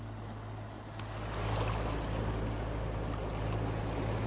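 Catamaran under way: water rushing along the hulls over a steady low hum, the rushing growing louder about a second in.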